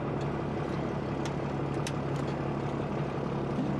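Truck engine running steadily, heard from inside the cab, with a couple of sharp clicks or rattles about midway.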